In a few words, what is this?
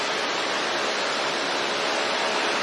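gatling cannon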